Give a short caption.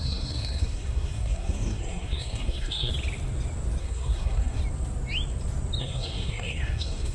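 Nature ambience.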